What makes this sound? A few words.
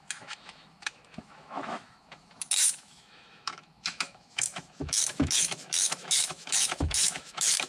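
ratchet wrench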